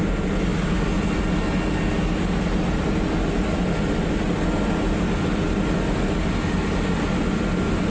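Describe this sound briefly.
Kubota combine harvester running steadily, its engine and machinery making a loud, even drone heard from inside the cab.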